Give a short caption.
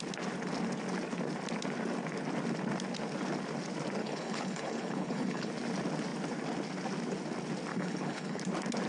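Mountain bike tyres rolling fast over leaf litter and dirt, a steady rumble with frequent sharp clicks and rattles from the bike over the rough surface.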